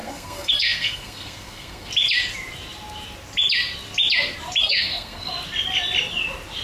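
Sharp, high animal chirps: five loud calls, each short and falling quickly in pitch, the last three coming close together, then a run of softer, lower chirps near the end.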